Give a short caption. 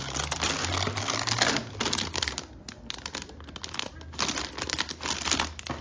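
Clear plastic bags holding plastic model-kit runners crinkling as they are handled, lifted out of the box and laid down, in irregular bursts with short pauses between.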